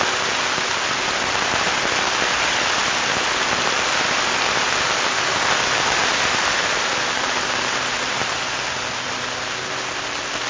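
Steady rain falling on a tent, heard from inside it as a dense, even patter that eases slightly near the end.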